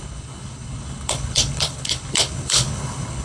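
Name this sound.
fingernail taps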